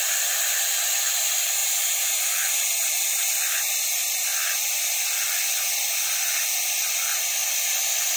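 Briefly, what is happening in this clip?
Water running hard into a livestock water trough, a steady hiss.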